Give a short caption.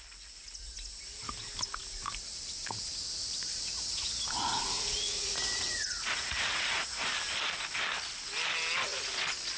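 An iguana scratching and digging in loose soil, in irregular bursts of scraping.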